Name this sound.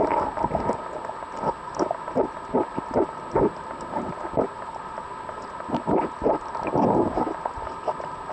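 underwater camera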